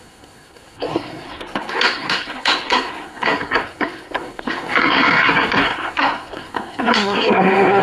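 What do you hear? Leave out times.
Clatter and clicks of the stand mixer's plastic splash guard being fitted onto the steel bowl.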